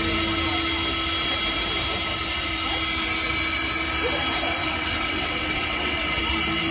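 Strasburg Rail Road No. 89, a 2-6-0 steam locomotive, standing with steam up: a steady hiss with a steady whine running through it, without exhaust beats.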